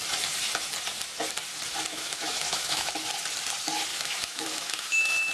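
Wooden spatula stirring potato chunks, green chillies and ginger paste through sizzling mustard oil in a nonstick kadai, with irregular scrapes and taps against the pan over a steady frying hiss. A thin high tone sounds for about a second near the end.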